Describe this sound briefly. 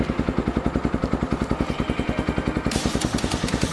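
Motorstar Xplorer Z200 II motorcycle engine idling steadily in neutral, an even rapid putter. The bike is nearly new, about four months old with some 2,100 km on it.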